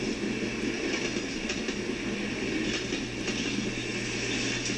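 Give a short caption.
Passenger cars of a train rolling past close by: a steady rumble of wheels on rail with scattered sharp clicks from the trucks.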